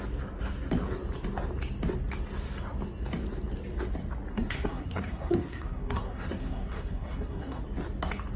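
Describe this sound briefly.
Close-up wet eating sounds: chewing and lip-smacking with a full mouth, and squelching as a bare hand scoops and squeezes oily biryani rice, in many short clicks and smacks over a steady low hum.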